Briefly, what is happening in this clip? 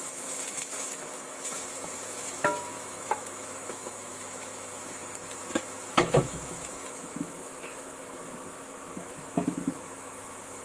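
Chopped onions frying in hot oil in a stainless steel pan: a steady high sizzle that swells a few times, with a spatula clinking against the pan now and then. A faint steady hum runs underneath.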